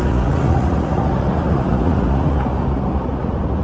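A minivan driving past close by, its engine and tyre noise easing off after about a second as it moves away, over steady road noise.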